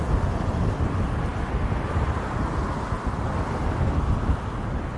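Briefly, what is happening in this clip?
Steady rushing, rumbling noise of inline skating at speed: skate wheels rolling on pavement and wind buffeting the helmet-mounted microphone.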